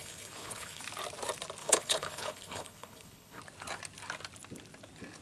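Water splashing and gurgling around a small model pickup truck driving submerged, with irregular little splashes, the loudest about one and a half seconds in.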